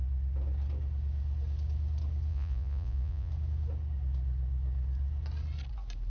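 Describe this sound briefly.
Engine of a Badger 6x6 six-wheel-drive vehicle running under way with a low, steady rumble.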